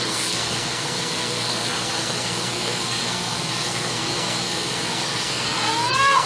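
A calico domestic cat gives one meow near the end that rises and then falls in pitch, over a steady background hiss.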